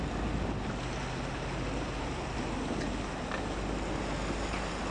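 A steady rush of noise from wind on the microphone and water on a flooded track, over a low engine rumble, with a few faint clicks.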